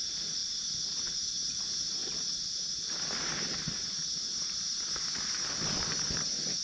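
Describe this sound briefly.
Insect chorus: a steady, high-pitched drone.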